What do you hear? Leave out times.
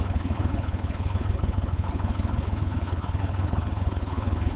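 Gator-Tail GTR40XD surface-drive mud motor running at a steady speed, pushing a jon boat along under way: a constant low engine drone with no change in pitch.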